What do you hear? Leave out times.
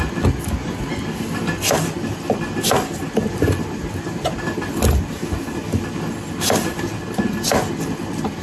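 Irregular knocks and clinks of kitchen prep: a knife and utensils against a cutting board and dishes.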